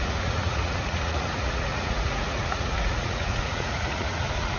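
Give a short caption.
Outdoor pond fountains: several water jets falling back into the pool with a steady, unbroken splashing rush.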